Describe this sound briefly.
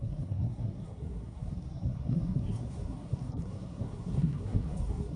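Wind buffeting the camera microphone as a paraglider pilot runs down a snow slope to launch, with running footsteps in the snow.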